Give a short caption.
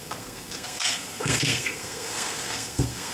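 Scattered light plastic clicks and knocks as a motorcycle headset unit and its mounting clamp are handled against a helmet shell, with parts set down on the table.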